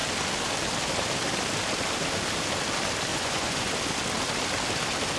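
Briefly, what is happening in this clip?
Small waterfall spilling over a rock ledge into a shallow creek: a steady close-up rushing and splashing of water, picked up by a shotgun mic held over the falls.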